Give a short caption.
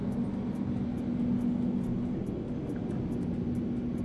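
Steady machine hum: one constant low droning tone over an even low rumble, unchanging throughout.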